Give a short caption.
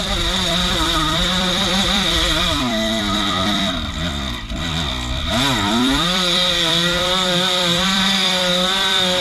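Beta 200 RR two-stroke enduro motorcycle engine revving hard and held at high revs.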